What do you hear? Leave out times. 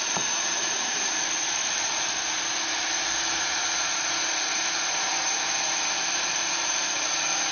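Small electric band sawmill running steadily with a constant hum and a bright hiss.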